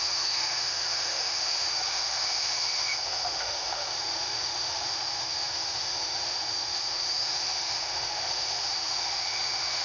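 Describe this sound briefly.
Sawmill band saw ripping lengthwise through a rain tree log: a loud, steady, high-pitched whine of the blade in the wood over the hum of the mill's motor, its hiss shifting abruptly a few times as the cut goes on.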